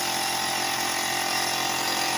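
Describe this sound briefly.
Hose-fed air spray gun hissing steadily as it sprays clear finish onto wooden furniture, over the continuous mechanical running of the air compressor that feeds it.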